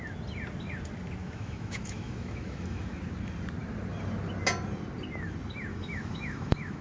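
A songbird singing two runs of quick, falling whistled notes, one near the start and one past the middle. A few sharp clicks come in between, the loudest about four and a half seconds in, from hands working on the motorcycle's rear shock absorber.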